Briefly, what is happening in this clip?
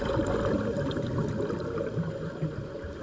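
Underwater sound of scuba divers breathing through their regulators: a steady rushing, gurgling noise.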